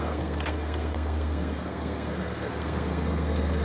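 Steady low drone of a fishing boat's engine, with a few light, sharp metallic clicks and jingles from fishing gear being handled on deck.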